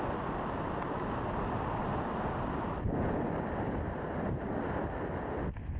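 Airflow buffeting the microphone of a hand-held camera during a tandem parachute descent under an open canopy: a steady rush of wind, turning gustier, with an uneven low rumble, from about five and a half seconds in.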